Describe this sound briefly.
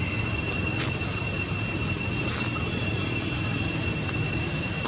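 Steady high-pitched insect chorus in the trees, holding two unchanging tones throughout. A few faint clicks and short chirps sound over it.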